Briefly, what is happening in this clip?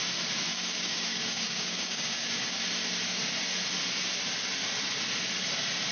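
Granite-cutting circular saw running steadily: a loud, even hiss over a low machine hum.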